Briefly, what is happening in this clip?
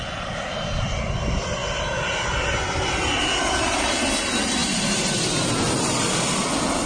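Airliner on final approach passing low overhead.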